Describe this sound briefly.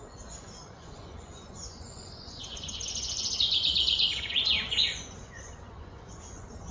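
Outdoor ambience of birds calling.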